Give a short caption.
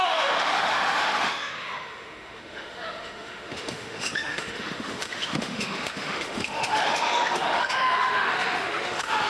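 Badminton rally: sharp clicks of rackets striking the shuttlecock in quick, irregular succession.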